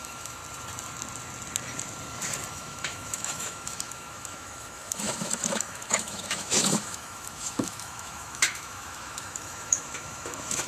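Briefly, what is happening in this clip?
Wood fire crackling and popping in a BioLite CampStove, with a thin steady whine underneath, the stove's fan running.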